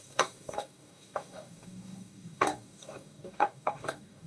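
A spatula scrapes and knocks against a stainless steel pan as a thick onion-tomato masala with freshly added spice powders is stirred and fried. The strokes come in irregular scrapes over a low sizzle.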